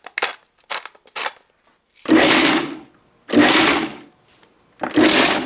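A pepper mill crunches in a few quick twists. Then a food processor is pulsed in three short bursts about a second apart, chopping a chunky red pepper and parsley mixture.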